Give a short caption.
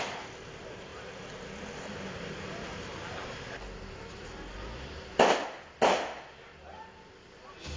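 Gunshots heard from outside a house during a police shootout.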